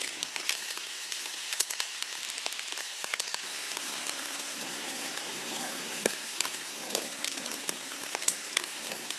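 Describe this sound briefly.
Steady rain falling, a constant hiss with many sharp drop ticks pattering through it.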